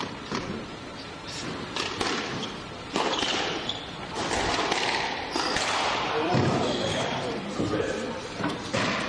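Squash rally: a series of sharp knocks and thuds as the ball is struck by the rackets and hits the walls and glass of the court, coming quicker in the second half.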